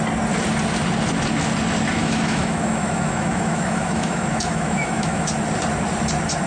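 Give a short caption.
FOREL insulating-glass production machine running: a steady machine hum with a constant low tone.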